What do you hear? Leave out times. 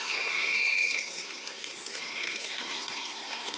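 Players and onlookers calling and shouting across an open football oval, many overlapping voices.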